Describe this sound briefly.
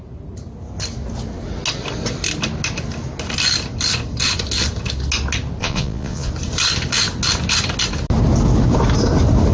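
Hand tools and metal parts clicking and clinking as a TCS-5000 chainsaw is taken apart on a workbench.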